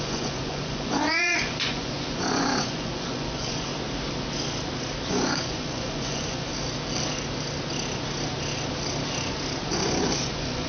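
Domestic cat meowing: one loud meow that rises and then falls in pitch, about a second in, followed by a few short, much quieter sounds.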